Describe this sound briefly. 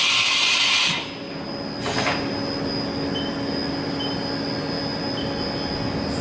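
Haas Super Mini Mill 2 CNC vertical machining center running, its axes moving the spindle head and table with a steady machine hum.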